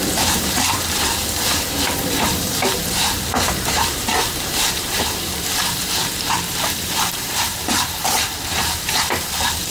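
Wooden spatula stirring and scraping coarse, grainy moong dal and khoya roasting in ghee in a nonstick pan: irregular scrapes over a light frying sizzle. The crunchy sound while stirring is the sign that the dal is well roasted.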